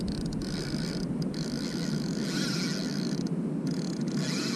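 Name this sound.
fishing reel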